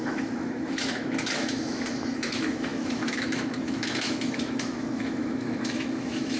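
Irregular light clicks and taps from a container of bacon bits being handled and shaken out over a plate of nachos, over a steady low hum.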